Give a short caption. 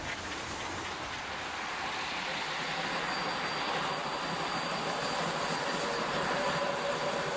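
Steam-hauled passenger train on the move: the coaches' wheels clatter over the rail joints and squeal as the train passes, with the hiss of steam.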